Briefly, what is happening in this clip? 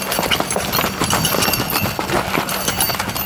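A horse's hooves striking the ground in irregular clip-clop steps as it works through a turn on the spot (vuelta sobre parada) in a reining test.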